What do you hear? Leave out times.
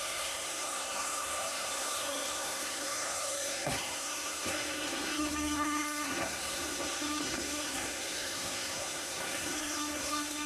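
Hydraulic power unit of a vertical used-clothes baler running with a steady hum while the machine goes through its cycle.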